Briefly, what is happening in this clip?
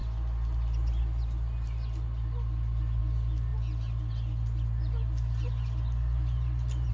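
Small birds chirping and twittering in short high notes throughout, over a loud steady low rumble.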